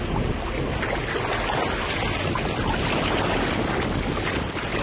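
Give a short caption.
Wind buffeting the microphone over sea water splashing and rushing along a boat's hull, a steady rush with small splashes throughout.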